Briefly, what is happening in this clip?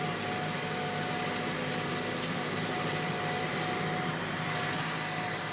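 Tractor engine running steadily while pulling a trailed boom sprayer, heard close up from the driver's seat.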